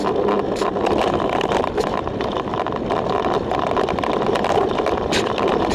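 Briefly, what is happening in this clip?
Mountain bike riding dirt singletrack, recorded from a camera on the frame.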